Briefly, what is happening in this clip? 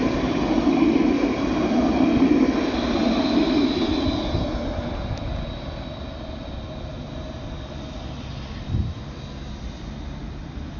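Alstom Citadis tram passing close by: a steady whine with several tones over a low rumble.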